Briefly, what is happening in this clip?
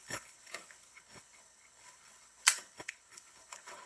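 Light plastic clicks and rubbing as the Epson WorkForce WF-2850 printhead and its ribbon cable are handled and fitted back into the print carriage.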